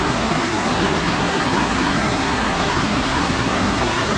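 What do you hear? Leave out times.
River water rushing over rocks: a steady, even rush.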